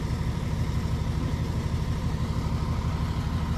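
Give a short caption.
Engine idling steadily, a fast, even low throb.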